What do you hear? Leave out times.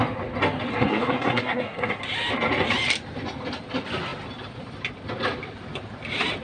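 Excavator's diesel engine running, with irregular knocks and metallic clatter throughout.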